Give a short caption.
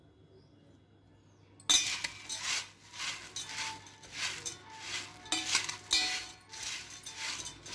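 Stainless steel spoon stirring and tossing puffed rice with chopped vegetables and spices in a bowl to mix bel puri.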